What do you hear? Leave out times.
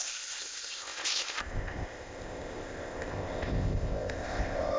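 Wind buffeting the microphone of a bicycle-mounted camera while riding, with a double-decker bus running close alongside. Between these come stretches of clicking and rattling from the bike.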